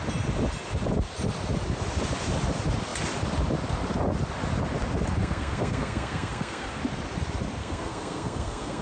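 Wind buffeting the microphone over the steady wash of surf breaking on a sandy shore, with gusts strongest in the first half.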